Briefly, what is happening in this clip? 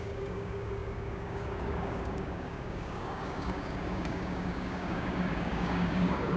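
Canal tour boat under way.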